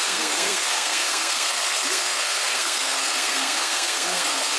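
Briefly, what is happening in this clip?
A thin waterfall pouring through a hole in a sandstone rock overhang and splashing into a shallow pool, a steady hiss of falling water. Faint voices murmur underneath.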